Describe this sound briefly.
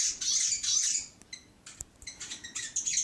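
New Zealand fantail (pīwakawaka) chattering in rapid, high, squeaky chirps.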